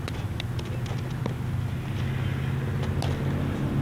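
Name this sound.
softball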